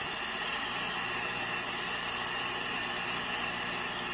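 Brazing torch flame hissing steadily on a compressor's discharge line, melting the solder plug, with the refrigerator compressor running underneath to push the melted solder out with its discharge pressure.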